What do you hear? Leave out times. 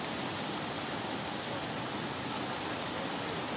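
Floodwater rushing over a concrete lake overflow weir and churning white below it, a loud steady rush of water.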